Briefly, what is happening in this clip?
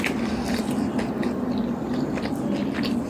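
Close-miked mouth sounds of a person biting into and chewing a shredded-pork (pernil) empanada.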